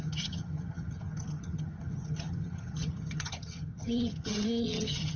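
Scattered light clicks and rustles of an iPhone charger adapter and its plastic wrapping being handled, over a steady low hum. A short voiced sound comes about three and a half seconds in.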